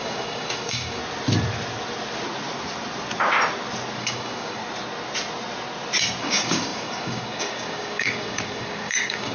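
Irregular sharp clicks and taps of tools being handled on a candy-making work table: scissors and a lollipop stick, with a short scrape about three seconds in. There are about ten in all over a steady low background.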